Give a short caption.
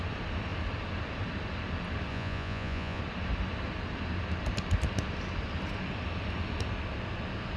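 Steady hiss of room or computer-fan noise.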